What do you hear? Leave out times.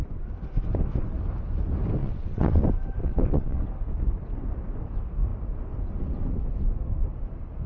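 Wind buffeting the microphone in uneven gusts.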